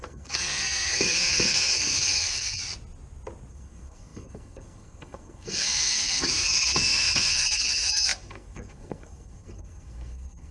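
Cordless drill-driver run twice in reverse to back out a Phillips-head screw; each run lasts two to three seconds, whines up to speed and stops suddenly.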